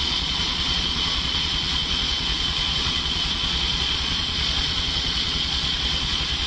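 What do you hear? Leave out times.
Large vertical band sawmill running steadily while its blade slices a log lengthwise into slabs: a steady high whine over a low drone.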